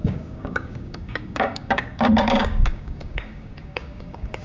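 Phone being picked up and handled: a run of irregular clicks and knocks, with a louder rustling clatter between about one and a half and two and a half seconds in.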